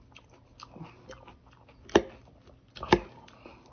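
A person chewing raw salad close to the microphone: wet, crunchy chewing with many small crackles and clicks. Two sharp, much louder clacks stand out about two and three seconds in.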